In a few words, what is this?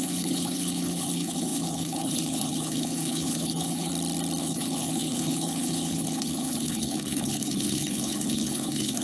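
car engine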